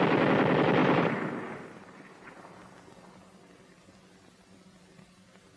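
Thompson submachine gun firing a long full-automatic burst of .45 ACP, shots packed at about ten a second, which stops about a second in and fades out quickly. A faint steady hum follows.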